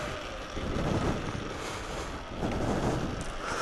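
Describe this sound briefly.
Electric dirt bike riding over rough dirt: a faint motor whine that rises and falls with the throttle under surging rumble and wind buffeting on the microphone.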